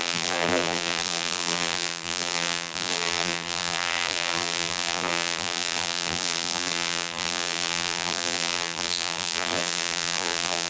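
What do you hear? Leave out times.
Clear plastic stretch wrap and air-cushion packing crinkling and rustling in irregular bursts as it is pulled off a parcel by hand.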